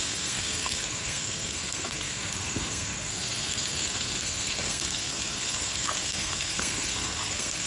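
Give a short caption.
Steady hiss of a shallow stream running over rocks, mixed with meat sizzling in a frying pan on a portable gas stove, and a few sharp knife taps on a plastic cutting board.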